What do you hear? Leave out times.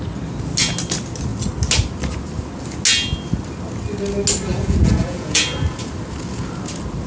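Scissors snipping through green craft paper: short, sharp blade clicks at irregular intervals.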